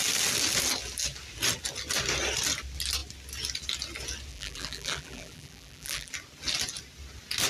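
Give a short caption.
Clear plastic bag crinkling and rustling in irregular bursts as hands dig through the dolls inside it.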